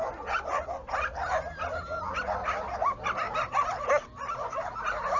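Many dogs barking and yelping at once, short barks and yips overlapping without a break.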